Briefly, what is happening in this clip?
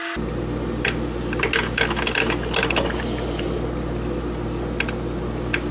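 Mr. Coffee Jr. drip coffee maker brewing: irregular crackling clicks and pops, coming in clusters, as its heater pushes hot water up to the filter basket.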